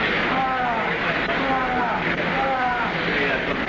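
A wounded man crying out in pain again and again: short, high cries that fall in pitch, more than one a second, over a steady background noise.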